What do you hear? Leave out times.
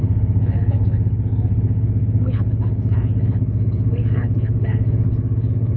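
Train running, heard from inside the carriage.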